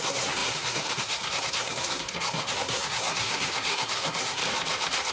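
Raw cauliflower scraped up and down the perforated metal plate of a hand grater standing in a steel bowl: a fast, steady run of rasping strokes.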